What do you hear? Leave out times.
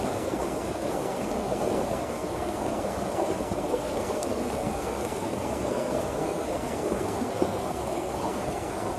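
Fast-flowing water rushing and churning over small riffles in a narrow concrete-edged irrigation ditch: a steady, unbroken rush.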